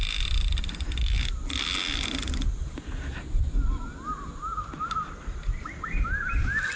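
Short bursts of fast rattling hiss in the first few seconds, then a run of short rising chirps that climb gradually higher toward the end, like a bird calling, over a low rumble.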